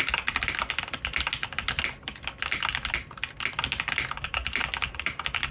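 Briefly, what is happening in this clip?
Continuous typing on a Tofu65 mechanical keyboard with lubed and filmed Gateron Ink Black V2 linear switches, a polycarbonate plate, O-ring mount and case and plate foam: a dense stream of keystroke clacks.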